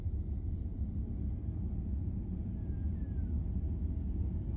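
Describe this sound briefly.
Jet airliner cabin noise just after touchdown.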